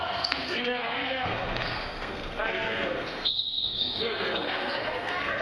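Basketball game in a gym: a ball dribbled on a hardwood court amid shouting voices that echo in the hall, with a short high whistle about three and a half seconds in.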